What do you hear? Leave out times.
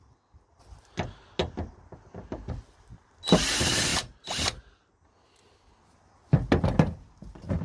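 Yellow DeWalt cordless drill spinning in short bursts on the screws that hold the plastic tailgate liner, taking them out.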